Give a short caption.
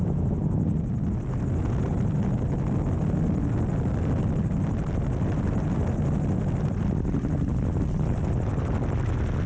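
Magni gyroplane in flight: the engine, propeller and rotor running steadily with wind rush over the airframe. It is loud.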